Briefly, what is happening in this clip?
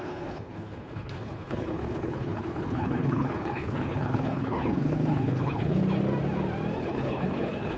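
Cabin noise inside a moving Scania K410IB double-decker coach: a steady engine and road rumble, with the engine note rising and falling as it drives.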